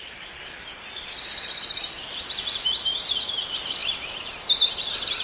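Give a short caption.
A chorus of several songbirds singing over one another, with fast high trills and chirps repeating throughout.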